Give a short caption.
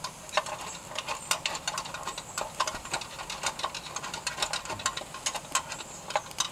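Irregular metallic clinking and scraping as the fire is raked out of a miniature steam locomotive's firebox, hot ashes and clinker rattling down through the grate, over a faint steady hiss of steam.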